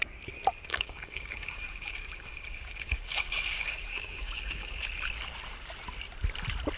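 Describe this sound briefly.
Surface water sloshing and splashing against a camera bobbing at the waterline.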